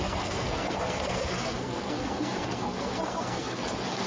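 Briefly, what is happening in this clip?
Shallow river water running and trickling over rocks around the feet and the chain. The sound shifts abruptly a few times along the way.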